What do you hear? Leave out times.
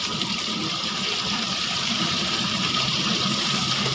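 Chicken pieces sizzling in hot oil in a karahi over a gas flame, with a spatula scraping and clicking against the pan now and then.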